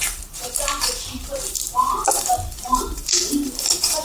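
Slime being squeezed and kneaded in the hands: faint, sticky squishing with scattered small pops and clicks, the sharpest pop about three seconds in.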